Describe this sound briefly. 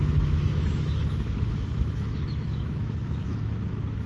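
Swallow light aircraft's propeller engine running as the plane taxis away, its steady drone slowly fading.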